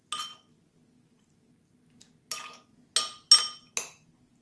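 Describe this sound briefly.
Metal teaspoon clinking against a ceramic bowl while stirring daikon ribbons in passata.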